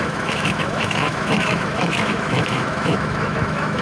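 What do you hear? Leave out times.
Steady engine hum from idling emergency vehicles and an engine-driven hydraulic rescue pump, with people's voices.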